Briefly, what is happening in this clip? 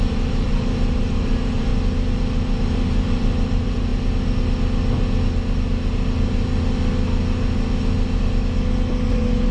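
Volvo EC220 excavator's diesel engine running steadily, heard from inside the operator's cab.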